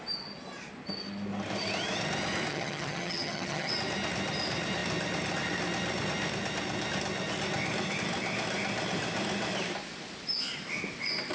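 Usha Janome Excella electric sewing machine stitching a pattern stitch. The motor whines up to speed about one and a half seconds in, runs steadily with the needle clattering for about eight seconds, then stops. A few clicks follow near the end as the stitch selector dial is turned.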